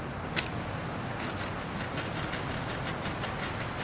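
Campfire crackling: one sharp pop about half a second in, then a run of irregular snaps and crackles from about a second and a half on, over a steady hiss.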